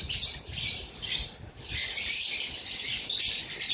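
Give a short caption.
Lovebirds calling in rapid, high-pitched, scratchy chirps and squawks, with hardly a pause, and a few soft low bumps.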